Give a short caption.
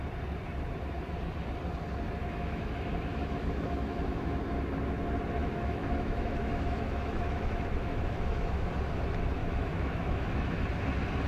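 Twin radial piston engines of a de Havilland Canada DHC-4 Caribou (Pratt & Whitney R-2000 Twin Wasps) running at low power as it taxis, a steady propeller drone that grows gradually louder as the aircraft comes closer.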